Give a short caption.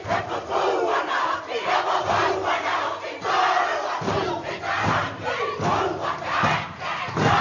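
Kapa haka group performing a whakaeke: many voices chanting and shouting haka calls in unison, punctuated by frequent sharp strikes of stamping and body slapping.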